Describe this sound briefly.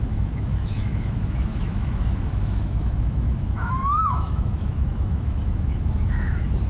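Asian koel calling.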